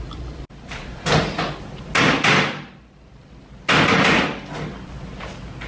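Hard objects knocking and clattering, sharp and short: a single knock about a second in, two close together near two seconds, then after a brief hush a quick run of four or five knocks at about four seconds.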